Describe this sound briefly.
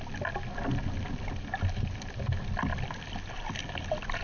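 Underwater sound picked up through a waterproof camera housing.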